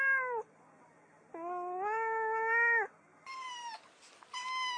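An adult cat meows twice: a short call, then a longer, lower one of about a second and a half. Then a kitten gives two short, high-pitched meows.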